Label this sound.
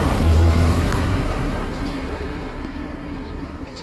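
outdoor ambience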